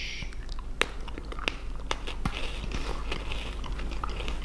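Crunching and chewing on thin, crisp, blueberry-coated biscuit sticks close to the microphone: a string of sharp, irregular snaps.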